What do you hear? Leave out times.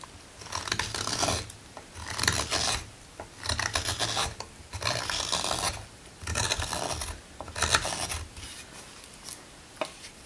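Hook knife shaving curls out of the bowl of a green walnut ladle.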